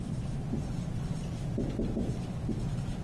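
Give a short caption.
Dry-erase marker writing on a whiteboard.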